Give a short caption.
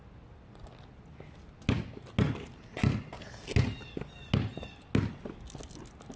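Basketball bouncing on a concrete driveway.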